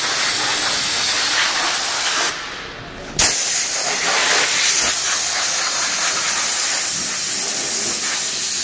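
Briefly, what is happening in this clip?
A steady, fairly loud hiss.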